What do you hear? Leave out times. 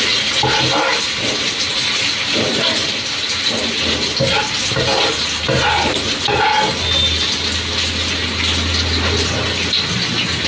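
Oil sizzling faintly in a kadhai while a slotted steel spoon scoops out fried onion and tomato, with several sharp clinks and scrapes of the spoon against the pan and the steel plate.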